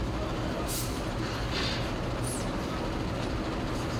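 Large warehouse fire of stored pillows and blankets, a loud, steady roar of burning with a few brief hissing flare-ups and a short falling whistle about halfway through.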